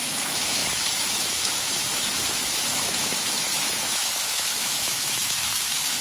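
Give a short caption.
Thin waterfall spilling down a rock cliff and splashing onto the stones below.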